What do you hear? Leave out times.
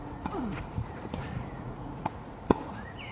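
Tennis racket strings hitting a tennis ball in a rally: short sharp pops at uneven intervals, about seven in all.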